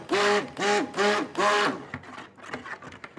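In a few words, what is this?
stick blender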